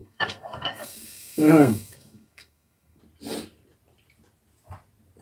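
A man eating a mouthful of stir-fried squid: a loud breathy, wordless vocal sound about one and a half seconds in, with short mouth and chewing noises before and after.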